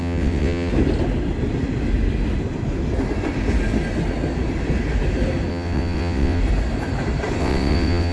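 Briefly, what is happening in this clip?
Empty coal hopper cars of a freight train rolling past, with a steady rumble and fast rhythmic wheel clicking.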